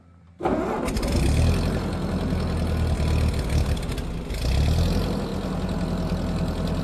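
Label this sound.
tractor engine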